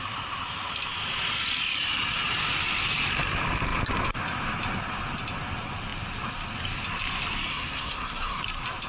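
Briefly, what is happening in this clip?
Wind and road noise from a moving bicycle.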